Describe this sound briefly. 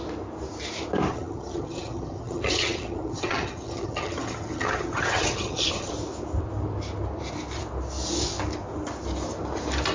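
Paper cut-outs being handled on a wooden table: scattered light rustles, slides and taps of paper.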